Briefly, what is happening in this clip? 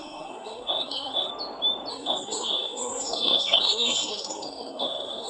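Small songbirds singing throughout, in rapid chirps and twittering phrases, over a steady low background hum.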